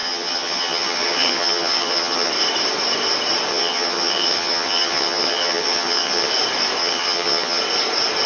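Crickets chirping steadily in a fast, even pulse of about four chirps a second, with a second, lower cricket joining in on and off.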